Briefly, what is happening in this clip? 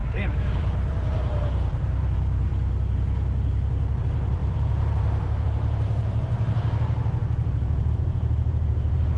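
Semi-truck cab at highway speed.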